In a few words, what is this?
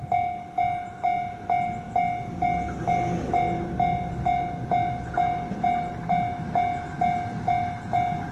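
level crossing, train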